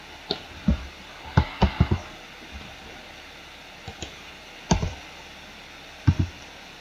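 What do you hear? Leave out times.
Computer mouse buttons and keyboard keys clicking at irregular intervals, some in quick pairs and short runs.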